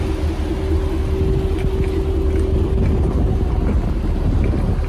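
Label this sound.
car engine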